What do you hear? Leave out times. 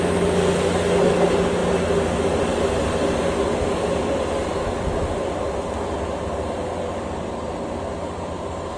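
ScotRail Class 158 diesel multiple unit pulling away under power, its diesel engines running with a steady hum that fades slowly as the train draws off.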